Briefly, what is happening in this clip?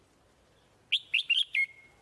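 Red-whiskered bulbul singing loud, short phrases of a few quick notes.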